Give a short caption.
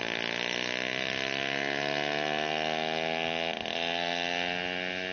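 Peugeot 103 Vogue moped's 49 cc two-stroke single-cylinder engine running with no exhaust pipe fitted, climbing in pitch and loudness as it accelerates toward the listener.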